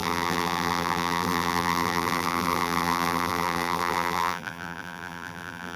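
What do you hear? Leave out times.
Tractor engine running steadily under load while driving a front-mounted wheat reaper through standing wheat.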